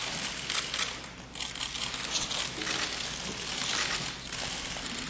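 Many press cameras' shutters firing in rapid, overlapping bursts: a dense clatter of clicks with short lulls.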